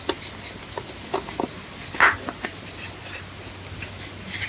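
Hands handling a carved wooden panel and its loose wooden eye insert: light rubbing and small wooden clicks, with one sharp wooden knock about one and a half seconds in.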